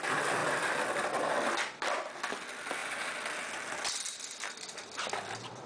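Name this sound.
skateboard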